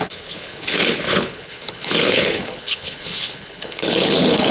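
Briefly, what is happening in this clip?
Pencil scratching along the edge of a cardboard template on textured drywall as the outline for an in-wall speaker cut-out is traced, in three or four short strokes.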